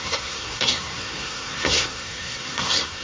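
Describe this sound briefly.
Pickled mustard greens and pork belly sizzling in a wok with a steady hiss.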